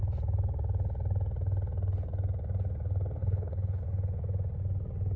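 Air-sea rescue helicopter flying close overhead, its rotor beating steadily at about four to five beats a second.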